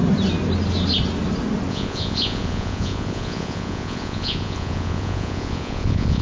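European robin fledglings calling from cover: a series of short, high, slightly falling calls, irregularly spaced at about one a second, over a low steady rumble.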